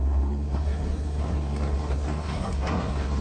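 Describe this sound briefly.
L&T-Komatsu hydraulic excavator's diesel engine running steadily, heard from inside the cab.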